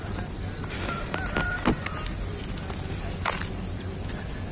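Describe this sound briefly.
Rural field ambience: a steady low background noise with insects chirping in a high, evenly repeating pulse.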